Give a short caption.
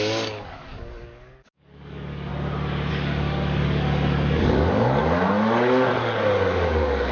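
2015 BMW M4 F82's twin-turbo inline-six running through a Fabspeed Valvetronic exhaust with the valves closed; its pitch slowly rises and falls.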